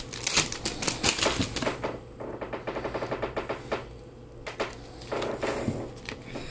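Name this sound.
plastic packaging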